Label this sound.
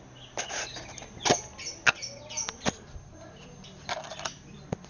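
birds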